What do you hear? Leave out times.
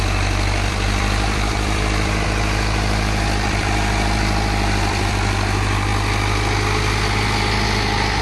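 Mahindra Arjun Novo 605 DI 4WD tractor's four-cylinder diesel engine running under load as it drags a loaded trolley through deep mud.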